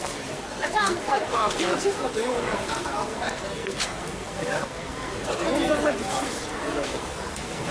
samstag, markttag, ein ort der gerüchte, die sich unter dem dach sammeln.
Hamburg, Germany, 1 November 2009, ~11:00